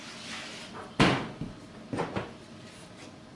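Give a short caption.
The sheet-metal door of a powder-coating oven being handled and pushed shut.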